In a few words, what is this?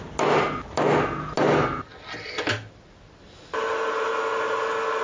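milling machine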